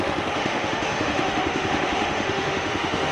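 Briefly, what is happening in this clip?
Engine-driven large circular saw (gergaji serkel) running steadily while ripping a soft kapok (randu) board lengthwise.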